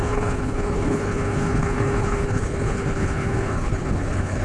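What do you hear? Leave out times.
Ducati Monster 821's Testastretta L-twin engine running at a steady cruising speed with wind rushing past.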